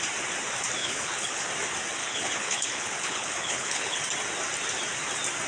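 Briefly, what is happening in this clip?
Heavy rain falling steadily on a muddy yard and leafy trees, with scattered louder drop hits. Many short, high chirps from birds run through it.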